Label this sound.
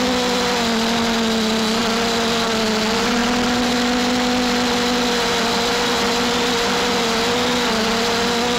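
drone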